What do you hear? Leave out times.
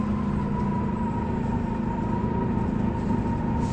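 A 2004 Orion VII CNG bus running, its Detroit Diesel Series 50G engine and ZF Ecomat driveline heard together.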